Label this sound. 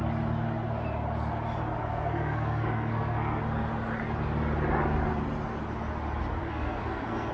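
aircraft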